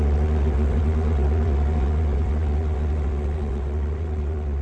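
Skid steer engine running steadily under way, heard from inside the cab as a loud, deep drone, easing off slightly near the end.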